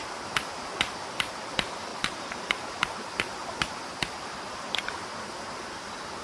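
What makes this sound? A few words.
stream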